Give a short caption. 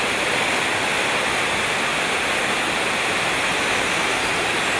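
Mountain stream rushing over mossy boulders: a steady wash of water noise.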